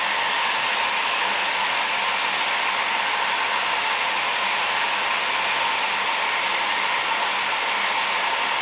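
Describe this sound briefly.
Hot-air heat gun blowing steadily with an even hiss, heating an LED lamp's circuit board from below to melt the solder under an LED.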